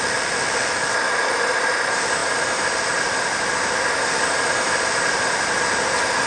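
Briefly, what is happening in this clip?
A simple motor-driven stone saw running steadily while cutting lapis lazuli: an even hissing whir with a faint steady whine.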